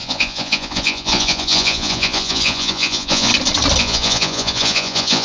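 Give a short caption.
Hand-pushed wheel seed planter (token yantra) rolling over dry soil, its seed drum and spiked wheel clicking and rattling.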